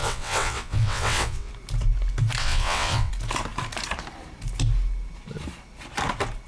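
A cardboard hockey card box being opened and its foil-wrapped card packs pulled out: irregular crinkling, rustling and scraping of foil and cardboard, with some tearing.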